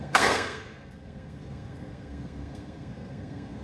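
A single shot from a .300 Blackout AR-style rifle about a third of a second in, with a short echoing tail from the indoor range.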